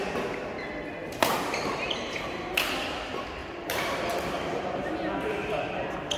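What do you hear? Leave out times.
Badminton rally in a large, echoing sports hall.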